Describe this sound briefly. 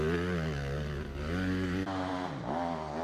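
Dirt-bike engine revving hard, its pitch climbing and dropping again and again as the throttle is opened and closed on a steep, loose hill climb.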